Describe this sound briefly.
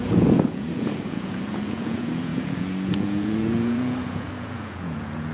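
A motor vehicle's engine accelerating.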